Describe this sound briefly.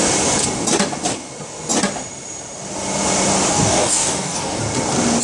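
Plastic injection moulding machine working a bucket handle mould through its automatic cycle.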